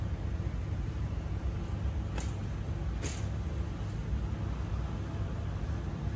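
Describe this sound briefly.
Steady low rumble of background noise.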